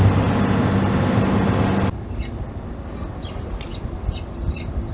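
Fishing boat's Yanmar marine diesel engine running under way, with a steady hum and the rush of wind and water over it. About two seconds in this gives way to a quieter low hum with a series of short, high chirps.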